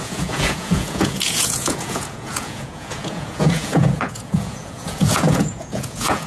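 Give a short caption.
A kitchen knife slicing myoga ginger on a wooden cutting board.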